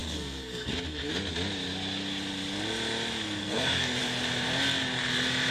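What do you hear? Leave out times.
Yamaha Nytro snowmobile's four-stroke three-cylinder engine running under way.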